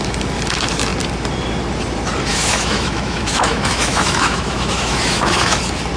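Pages of a hardcover picture book being opened and turned by hand: faint paper rustles and swishes, with two short sharp ticks about three and a half and five and a half seconds in as the pages flip over.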